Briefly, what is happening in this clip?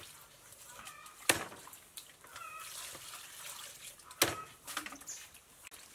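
Meat cleaver chopping a raw whole chicken on a wooden cutting board.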